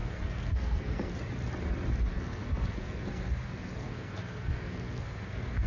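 Fingers mixing and gathering rice and saucy chicken on a ceramic plate: soft squishes and small clicks, with a few low soft knocks, over a steady background hiss.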